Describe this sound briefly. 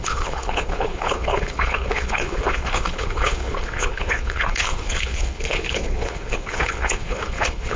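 Close-miked chewing and biting of Vienna sausages, a steady run of many small clicks and snaps from the mouth.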